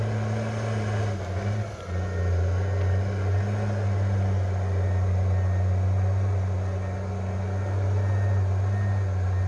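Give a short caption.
Crawler tractor's diesel engine working steadily under load as it pushes soil and stumps with its blade.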